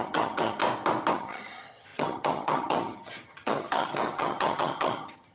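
Hammer blows nailing a wooden build-out block to the wall framing, about four sharp strikes half a second in three quick runs with short pauses between, and one more strike near the end.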